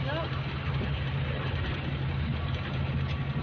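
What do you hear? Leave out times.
Car engine running with road noise, heard from inside the vehicle while it drives: a steady low drone.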